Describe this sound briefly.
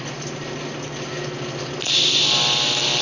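TIG welding arc hissing with a buzz.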